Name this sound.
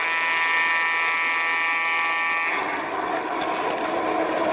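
model train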